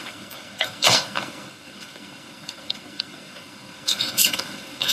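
Hands adjusting wooden kebab-stick pegs in the foam blocks of a model-aircraft jig: two sharp clicks about a second in, a few faint ticks, then soft rustling near the end.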